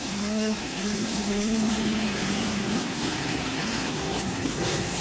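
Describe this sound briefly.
Motocross dirt bike engines racing, their pitch rising and falling again and again as the riders work the throttle through the track.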